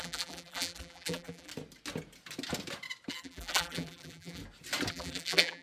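Metal defrost heater element being worked free from a refrigerator's aluminium-finned evaporator coil: a run of irregular scrapes, clicks and rattles, loudest near the end.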